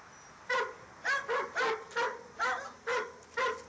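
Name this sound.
dog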